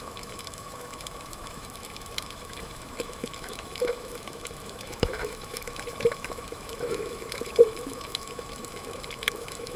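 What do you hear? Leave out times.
Underwater sound recorded with the camera submerged: a steady hum at two pitches runs under scattered sharp clicks and crackles.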